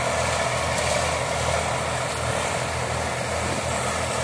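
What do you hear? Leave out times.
Tractor's diesel engine running steadily, with a fast low throb.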